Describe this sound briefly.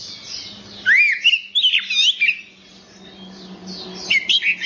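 Orange-headed thrush singing.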